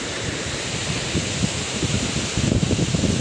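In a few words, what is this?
wind, waves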